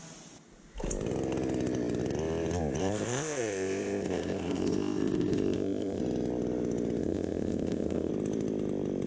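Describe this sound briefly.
Orange two-stroke petrol chainsaw running.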